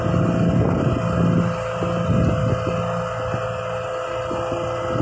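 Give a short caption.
The RAM 5500's 6.7 Cummins diesel engine idling with a steady hum and a constant whine, and wind gusting on the microphone.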